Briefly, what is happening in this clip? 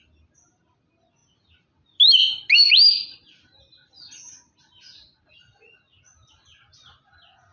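Chestnut-capped thrush (anis kembang) singing.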